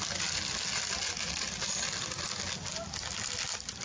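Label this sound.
plastic bag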